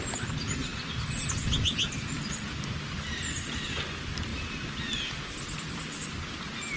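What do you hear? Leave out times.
Small songbirds chirping and calling in short notes over a steady hiss of light rain.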